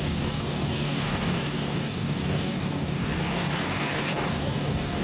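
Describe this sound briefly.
Walkera V400D02 electric RC helicopter flying aerobatics: its brushed motor and rotors give a steady high whine that wavers slightly in pitch, and the rotor noise swells several times as it flips and rolls.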